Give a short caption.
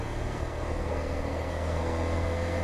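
Zontes T350X motorcycle's single-cylinder engine pulling under sustained acceleration on a top-speed run, its pitch climbing slowly and steadily.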